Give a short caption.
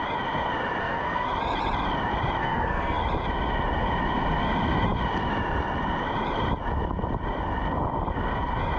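Whitewater rushing and churning around a sit-on-top kayak as it is paddled through rapids, a steady loud wash. A faint wavering whine runs over the water noise throughout.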